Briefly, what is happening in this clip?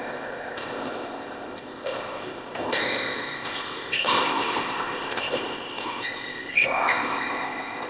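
Badminton play in a reverberant sports hall: sharp racket strikes on the shuttlecock at irregular intervals, with short squeaks of shoes on the court floor and voices in the background.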